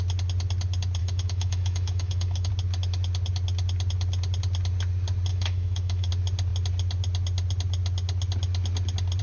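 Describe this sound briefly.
A steady low hum with a fast run of faint ticks over it.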